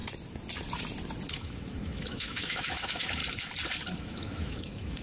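Wet mangrove mud squelching and sloshing as a crab is dug out of its burrow by hand, with a dense run of crackling clicks near the middle.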